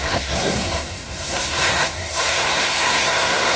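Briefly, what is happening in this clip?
High-pressure washer jet spraying water onto a truck cab.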